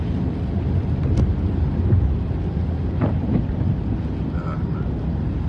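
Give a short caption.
Steady low rumble of a car's tyres and engine, heard from inside the cabin while driving on a wet road in rain.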